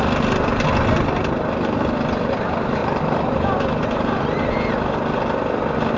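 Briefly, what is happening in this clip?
Morgan hypercoaster train being hauled up the lift hill by its chain lift: a steady mechanical clatter and drone from the lift chain and the train.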